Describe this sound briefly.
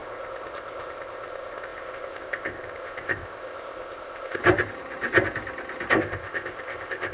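Small bench lathe running with a steady motor and gear hum while the tool is fed by hand into the turning part.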